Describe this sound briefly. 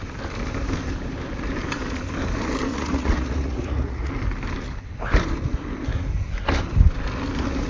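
Norco Range enduro mountain bike riding fast down a dirt trail: a steady rush of tyres on dirt and wind, with rattling and several sharp knocks from bumps.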